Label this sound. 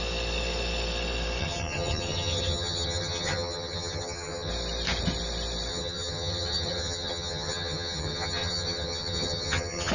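hum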